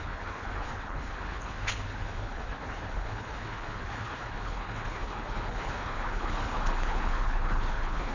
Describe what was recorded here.
Binaural recording of a walk through the underground passage below Boulevard Montparnasse. Recorded with Soundman OKM on Sony PCM D100